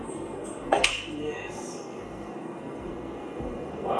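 A single sharp click about a second in, over quiet room noise.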